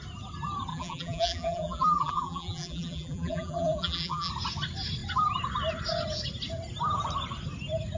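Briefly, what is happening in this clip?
A chorus of birds calling.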